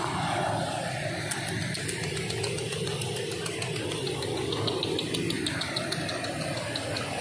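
Steady rushing of a small river, with a run of quick high clicks, about four a second, from about one and a half seconds in until near the end.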